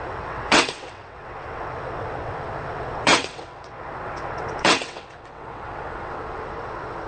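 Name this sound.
rifle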